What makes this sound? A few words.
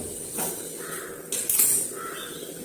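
pots and utensils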